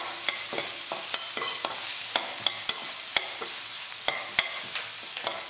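Chopped onions sautéing in oil in a nonstick kadai, with a steady sizzle, while a perforated steel ladle stirs them and scrapes and taps against the pan in irregular clicks, about three a second.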